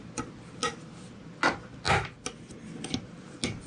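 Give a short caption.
Small metal parts of a VSR-10 airsoft rifle's hop-up unit clicking and clinking as it is unscrewed and taken apart by hand with a screwdriver: scattered sharp taps and ticks.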